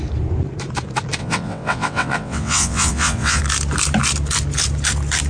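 Pepper grinder being twisted, cracking peppercorns: a rapid, even run of gritty clicks, about six a second, sparse at first and steadier and louder about two and a half seconds in.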